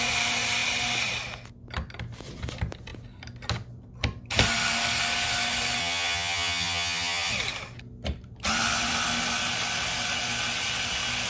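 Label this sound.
cordless screwdriver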